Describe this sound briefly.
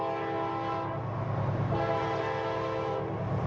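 Freight locomotive's multi-chime air horn sounding a series of long and short blasts over the diesel engines' rumble as the train approaches.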